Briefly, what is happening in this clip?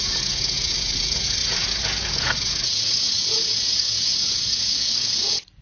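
Rattlesnake rattling its tail: a loud, steady, high-pitched buzz from the horny rings of the rattle knocking together.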